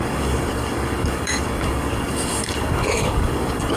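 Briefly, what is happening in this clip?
A person chewing jajangmyeon black bean noodles with their mouth close to the microphone: soft wet chewing and lip smacks, with scattered short sharp clicks throughout.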